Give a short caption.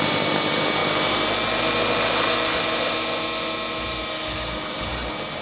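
Align T-Rex 600 ESP electric RC helicopter in flight, heard from a camera mounted on the helicopter: a steady, high-pitched motor and gear whine over rotor noise.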